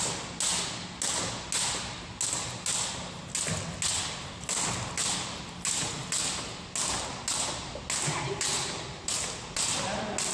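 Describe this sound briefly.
Double dutch jump ropes slapping a wooden gym floor as they are turned.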